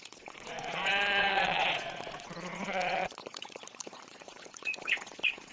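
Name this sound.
toy water pump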